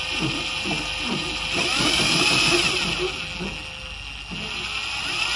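Cordless drill spinning the shaft of a two-wire magnetic distributor, the motor whine rising and falling as the trigger speed changes. It eases off about four seconds in, then picks up again as the drill goes faster.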